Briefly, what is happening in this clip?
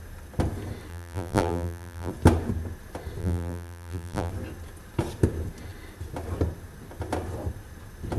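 Wooden spoon knocking and scraping against the side of an aluminium pot while thick ground sesame and hazelnut paste is stirred to work in melting butter.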